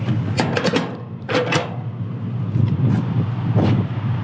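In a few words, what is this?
trailer door latch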